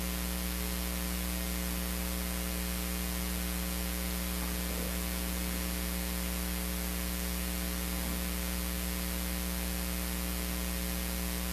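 Steady electrical mains hum, a low buzz with a ladder of higher overtones, over a faint hiss.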